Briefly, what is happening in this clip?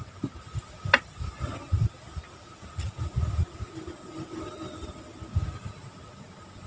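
Handling sounds of a wooden plank and a parang being moved about and laid down: low rumbles and scattered knocks.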